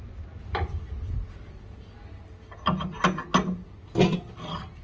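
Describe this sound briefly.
A hammer striking a steel punch set in a Keen Kutter axe head's eye, driving out the old metal wedge and handle: two long runs of quick, ringing metal-on-metal blows.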